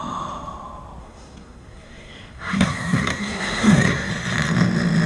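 Recorded sound-art performance audio played back over the hall's speakers: a sustained sound fades away over the first two seconds, then about two and a half seconds in a rough, low droning sound with a higher band above it starts and carries on, with scattered clicks.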